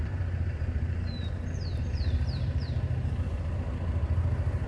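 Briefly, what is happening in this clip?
City street ambience: a steady low rumble of car traffic passing, swelling a little now and then, with a few faint high chirps.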